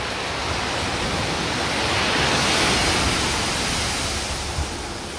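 Surf breaking on a beach: a steady wash of waves that swells to a peak about halfway through and then ebbs away.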